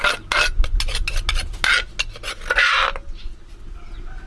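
A metal spoon scraping and clinking against dishes in a run of quick strokes while food is served. It goes quieter about three seconds in.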